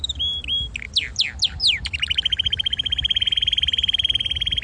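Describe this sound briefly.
Red canary singing.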